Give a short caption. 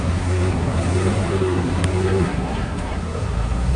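Heavy diesel earthmoving machinery running with a deep, steady engine rumble.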